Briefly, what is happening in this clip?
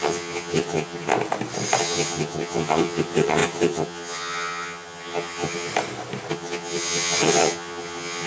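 Wooden stir stick mixing paint in a small plastic cup, scraping and tapping against the cup walls in quick, irregular clicks.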